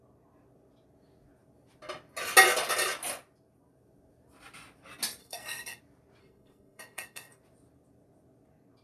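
Stainless steel pot and metal utensils clattering and clinking. A loud burst of clanking comes about two seconds in, more clinks follow around five seconds, and a few lighter clicks come near seven seconds.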